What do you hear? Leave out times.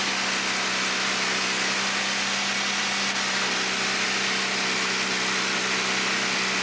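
An Allis-Chalmers HD-5 crawler loader's Detroit Diesel 2-71, a two-cylinder two-stroke diesel, runs steadily while the loader dumps and digs. Its pitch drops and recovers a few times as the load changes.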